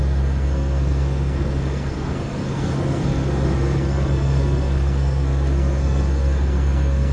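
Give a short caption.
Steady low drone of an aircraft's engines heard from inside the cockpit, dipping slightly in level a few times.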